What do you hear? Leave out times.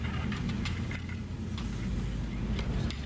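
A steady low rumble with scattered light clinks of metal chopsticks and spoons against metal bowls.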